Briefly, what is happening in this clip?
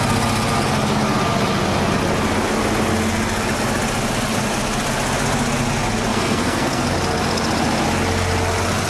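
Several diesel freight locomotives running together, their engines working hard as they pass close by, a steady deep engine drone with broad mechanical and rolling noise over it.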